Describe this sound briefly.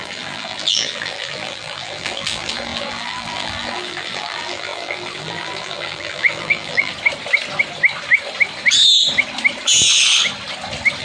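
Pet parrots calling.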